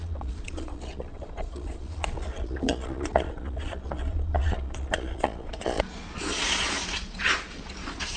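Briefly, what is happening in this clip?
Eating sounds: many sharp clicks and scrapes of chopsticks against ceramic plates and bowls, with slurping and chewing of noodles and boiled eggs mixed in.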